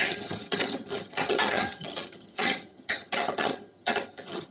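Screwdriver backing out the screw that holds a fluorescent light ballast to the fixture's sheet-metal housing: a run of short, irregular metal clicks and scrapes, several a second with brief pauses.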